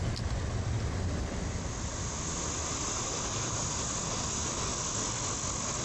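Steady rush of flowing creek water, with a high, even buzz of summer insects that grows louder from about two and a half seconds in. There is a faint click about half a second in.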